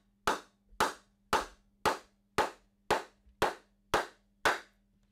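Wooden bat mallet knocking on the face of a new Kookaburra Ghost willow cricket bat, about two sharp wooden knocks a second, ten in all, stopping about four and a half seconds in. It is the mallet test and the first knocking-in of the new bat.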